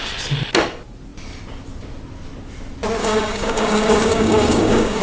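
A single sharp click about a second in, then a steady buzz from about three seconds in that cuts off suddenly at the end.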